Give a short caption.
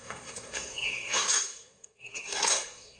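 Plastic and metal clicks and knocks as the air filter housing is worked loose from a lawn mower engine by hand.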